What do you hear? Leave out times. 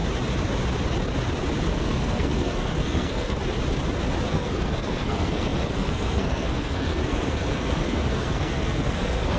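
Heavy wind rushing over the microphone of a motorcycle at freeway speed, a steady roar, with the low drone of the BMW R nineT's boxer-twin engine underneath.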